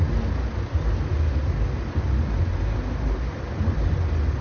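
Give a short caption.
Road traffic noise: a steady low rumble of vehicles held in a queue at a standstill, with no distinct event.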